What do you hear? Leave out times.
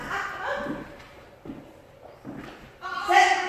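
A person talking in short phrases with pauses between them.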